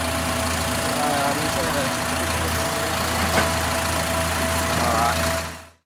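A motor vehicle's engine idling steadily, a constant low hum with a steady mid-pitched tone over it, fading out at the very end.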